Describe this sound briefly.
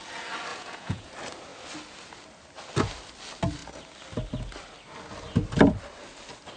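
Hand construction work with dead-wood logs: logs knocking and thudding as they are set into a log wall, with a shovel scraping and sand being thrown in brief rushes. The sound comes as a string of separate knocks with a few longer rushes between them.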